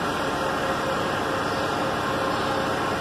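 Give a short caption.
Steady mechanical hum with a faint whine from the truck-mounted hydraulic crane's power unit, the truck engine driving the hydraulic pump.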